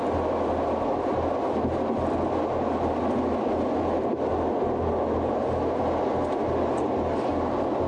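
Steady rumble and hiss of engine and road noise inside a police patrol car's cabin.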